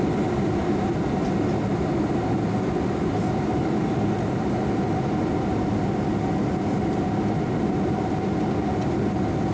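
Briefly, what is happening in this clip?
Airliner cabin noise in flight: a steady, unchanging drone of engines and rushing air, heaviest in the low range.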